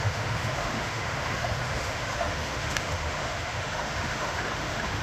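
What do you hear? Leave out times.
Shallow creek flowing steadily over a rocky bed, an even trickling and babbling of water.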